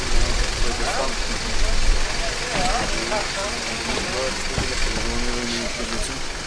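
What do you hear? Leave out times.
Uneven low rumble of wind on the microphone, with people's voices talking in the background.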